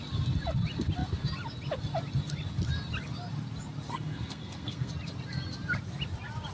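Francolin (teetar) chicks peeping: faint, short chirps that slide in pitch, scattered a few times a second over a low rumble.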